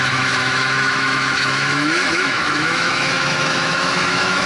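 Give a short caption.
Snowmobile engine running steadily while the sled travels along the trail, under a constant rushing noise.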